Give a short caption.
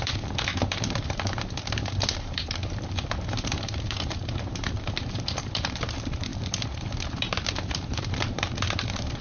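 Crackling-fireplace ambience: faint, irregular crackles and pops over a low steady rumble.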